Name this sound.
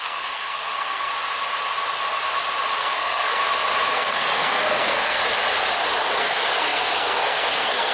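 passenger train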